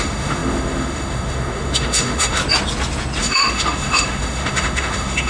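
Eating at a table: quiet mouth and chewing noise with a few light clinks of cutlery against ceramic plates and bowls. The loudest is a single ringing clink about three and a half seconds in, with another lighter ringing tap just after.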